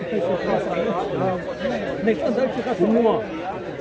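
Several people talking at once: overlapping conversational chatter among a small group, with no single clear voice.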